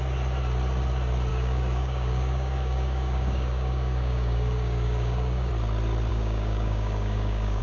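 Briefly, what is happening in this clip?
Diesel engine of a heavy earthmoving machine running steadily.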